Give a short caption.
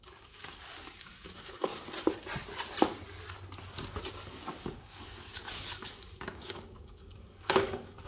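Styrofoam packing blocks being pulled apart and lifted off a monitor: short foam-on-foam scrapes and creaks.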